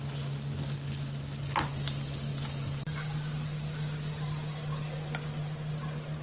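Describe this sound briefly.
Wooden spoon stirring chicken and mushrooms in a frying pan, with a light sizzle and scattered knocks and scrapes of the spoon against the pan.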